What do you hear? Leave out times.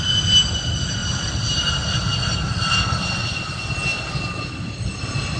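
F-15 fighter jet's twin turbofan engines running on the runway: a high whine over a steady low rumble, the whine falling slowly in pitch as the jet moves.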